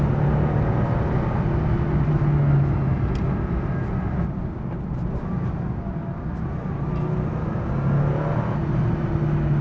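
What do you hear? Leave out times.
Porsche 993 GT2's air-cooled twin-turbo flat-six heard from inside the cabin, pulling hard under acceleration: its pitch rises again and again and drops back at each gear change, over steady road noise.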